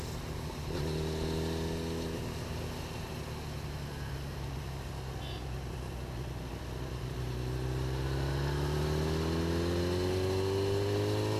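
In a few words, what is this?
motorcycle engine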